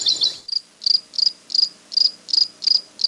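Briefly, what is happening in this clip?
Small birds chirping: a few scattered short chirps.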